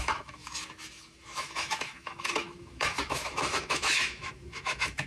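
Jewelry items and their packaging being handled by hand: scattered light clicks and rustles, with a louder crinkle about three and a half seconds in.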